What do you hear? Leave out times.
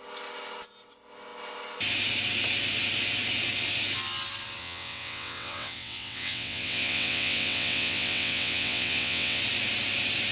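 Table saw running while a sled feeds pine boards through the blade in repeated passes, cutting box-joint slots with a rough sawing rasp.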